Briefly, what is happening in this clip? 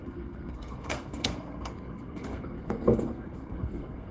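Irregular light clicks and rattles of a knitting machine's cast-on comb being hooked onto the freshly knitted row along the needle bed.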